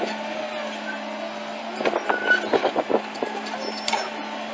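Diesel engine of a 1994 Hyundai Robex 200 LC excavator running steadily. About two seconds in there is a brief irregular run of knocks and clanks lasting about a second, and another single knock near the end.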